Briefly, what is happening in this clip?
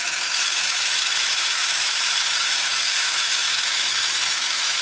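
Meccano model crane's metal gear train and crank linkages running steadily, with a continuous clattering whir of small gears and a thin steady high whine over it.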